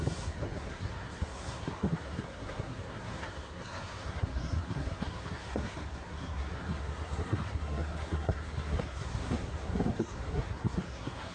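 Covered hopper cars of a freight train rolling past: a steady low rumble of steel wheels on rail, broken by irregular clanks and clicks.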